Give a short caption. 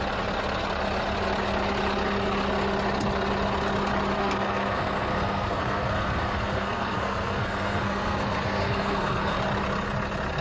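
Scania R500's V8 diesel engine idling steadily.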